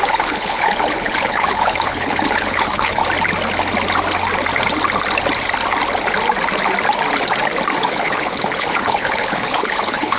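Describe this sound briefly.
Shallow creek trickling over rocks: a steady flow of water with many small splashes and gurgles.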